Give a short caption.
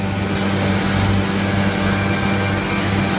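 Tractor engine running under load while a Kuhn disc mower cuts grass, heard from the cab as a steady mechanical hum.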